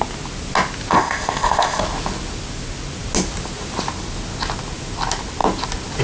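A handful of faint, irregular clicks and ticks from a small precision screwdriver as it backs out the spring-loaded heat-sink screws over the CPU on a MacBook Pro logic board.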